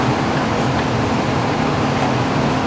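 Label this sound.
screwdriver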